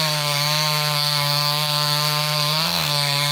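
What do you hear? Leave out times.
Freshly overhauled Husqvarna 254XP two-stroke chainsaw with an 18-inch bar and .325 chain, running at full throttle while cutting through a 25-inch sugar maple log.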